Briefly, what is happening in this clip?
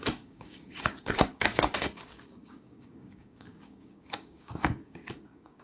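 A deck of oracle cards being shuffled by hand.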